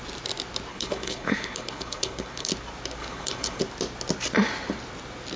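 Irregular light clicks and taps of a small red plastic pet toy being handled against a wooden surface, with a few louder knocks about four seconds in.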